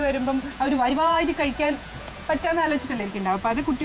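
A woman talking throughout, over the faint sizzle of chopped onions and tomatoes frying in a non-stick pan.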